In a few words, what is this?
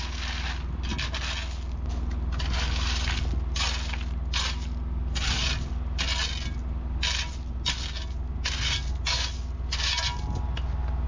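engine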